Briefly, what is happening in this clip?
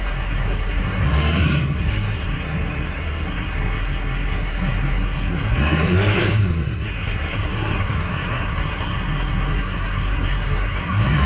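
Ford 6.0 Powerstroke V8 turbo-diesel idling, heard from inside the cab.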